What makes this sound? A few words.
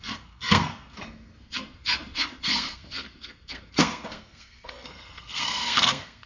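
power drill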